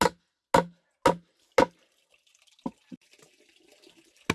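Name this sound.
hammer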